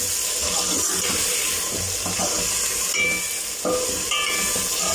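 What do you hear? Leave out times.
Potatoes and peas frying in oil in an aluminium pot.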